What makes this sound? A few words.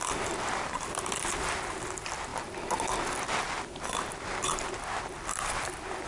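fillet knife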